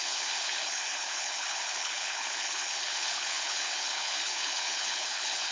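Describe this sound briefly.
Small garden waterfall: a thin sheet of water pouring over a stone ledge and splashing onto rocks into a shallow pool, a steady, even rush of falling water.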